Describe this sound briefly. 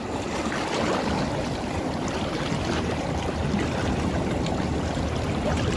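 Wind buffeting the microphone over the wash of sea waves on a rocky shore, a steady noisy rush with irregular low gusts.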